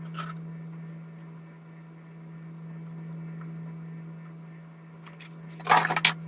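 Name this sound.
herb packet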